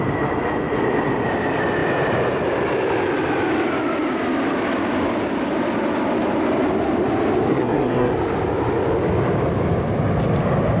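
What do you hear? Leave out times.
A large formation of F-15 Eagle fighter jets flying past with a loud, steady jet roar.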